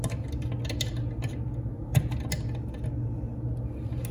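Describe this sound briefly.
Scattered small metal clicks and taps as terminal tabs on the back of a C3 Corvette instrument cluster's metal housing are handled by hand and with needle-nose pliers.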